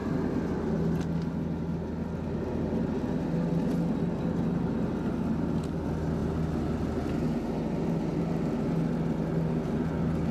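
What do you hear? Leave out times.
John Deere 445 garden tractor's engine and mower deck running steadily while cutting wet, tall grass.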